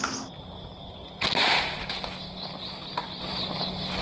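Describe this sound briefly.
Bamboo slingshot shots striking a log target.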